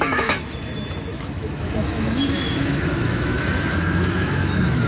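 Busy street-stall ambience: a steady low rumble of traffic with faint voices behind it, and a few quick metallic clinks about half a second in.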